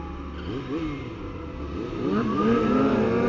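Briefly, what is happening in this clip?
Several sport-bike engines revving hard and shifting through gears, their pitch sweeping up and down.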